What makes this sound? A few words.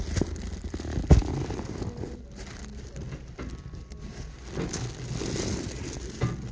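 rustling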